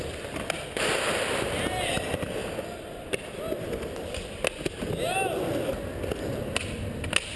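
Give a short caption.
Skateboard wheels rolling across a concrete mini ramp, with several louder passes and board clacks, over a steady murmur of people talking.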